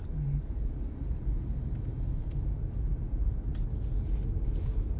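Steady low road and tyre rumble inside the cabin of a 2007 Toyota Prius as it drives along.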